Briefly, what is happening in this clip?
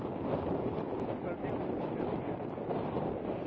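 Wind blowing across the microphone, a steady rushing noise throughout, with faint distant voices now and then.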